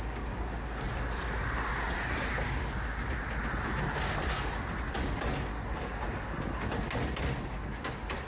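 Narrow-gauge train running, heard from an open carriage: a steady low rumble, with sharp clicks and knocks of the wheels on the track from about halfway through.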